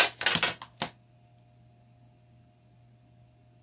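A quick flurry of scraping taps, under a second long and starting just after the beginning, as long-nailed fingers work at a magnetic eyeshadow palette to pick up matte shadow for swatching; after that only a faint steady hum.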